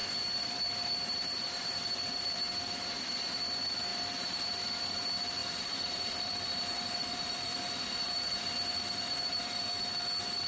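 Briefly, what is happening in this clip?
Vickers Vanguard's Rolls-Royce Tyne turboprop engines running at a steady setting: a loud, even rush of engine noise with a steady high-pitched whine over it.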